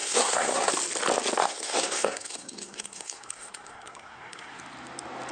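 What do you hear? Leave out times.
Hand rummaging through a box of plastic-wrapped sweets.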